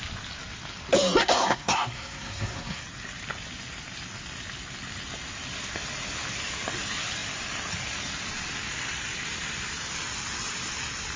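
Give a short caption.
Pork belly sizzling on a hot griddle pan.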